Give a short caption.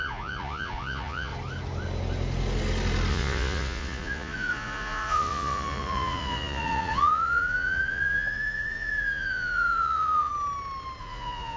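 Emergency vehicle sirens in city traffic.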